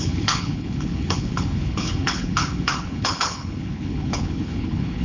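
Steel ladle clanking and scraping against an iron wok while stir-frying egg: a quick irregular series of metallic strikes, thickest from about two to three and a half seconds in, over a steady low rumble.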